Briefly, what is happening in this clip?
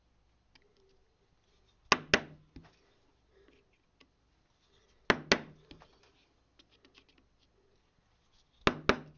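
A wood chisel held upright is tapped into a gunstock to chop in the outline of a flintlock lock's bridle mortise.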